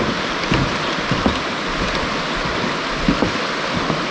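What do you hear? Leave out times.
River water rushing steadily, with wind rumbling on the microphone at times and a few faint clicks.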